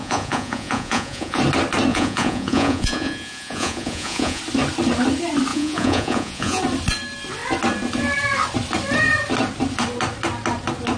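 Metal ladle scraping and knocking around an aluminium kadai as onion-tomato masala and spices are stirred and sautéed in oil, over a steady sizzle. Quick strokes about three a second at the start and near the end, slower in the middle, with two sharper ringing knocks of the ladle on the pan about three and seven seconds in.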